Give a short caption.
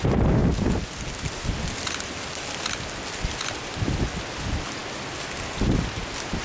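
Wind buffeting the microphone outdoors.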